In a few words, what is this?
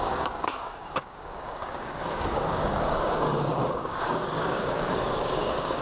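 skateboard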